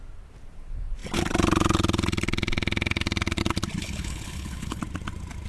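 Southern elephant seal calling: a sudden, throaty, rapidly pulsing rumble that starts about a second in, holds strongly for a couple of seconds, then trails off into sparser pulses. Waves wash on the shore underneath.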